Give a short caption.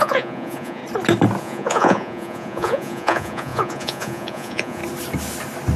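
Porcelain teaware clinking and knocking as small cups and bowls are handled and set down on a table: a series of short, sharp clinks.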